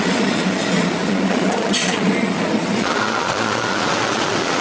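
Paper wrapper rustling against steady eating-area room noise, then a cut about three seconds in to railway station concourse ambience: a steady hum with a faint high tone.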